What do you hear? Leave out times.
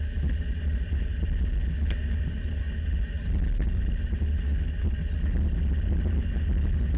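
Steady, heavy wind rumble on a handlebar-mounted camera's microphone during a bicycle ride along a highway, with road traffic noise beneath it.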